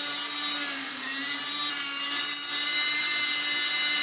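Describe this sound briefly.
Handheld rotary tool with a small thin disc running at a steady high whine while it grinds the rust from between the serrations of a steel dagger blade; the pitch dips and wavers as the disc bears on the metal.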